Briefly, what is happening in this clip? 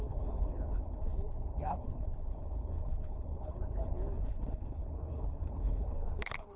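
Steady road and engine rumble inside the rear cabin of a moving Ford police truck.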